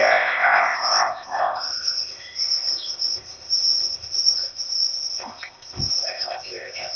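Insects chirring in a steady high pulsing trill. A louder noisy sound fills the first two seconds, and a low thump comes about six seconds in.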